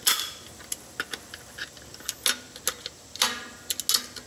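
Irregular sharp metallic clicks and taps, a few with a brief ring, the loudest about a quarter second in. They come from pliers and a coil spring knocking against metal parts as the spring is hooked back onto a Can-Am Smart-Lock front differential's ball-and-ramp clutch assembly.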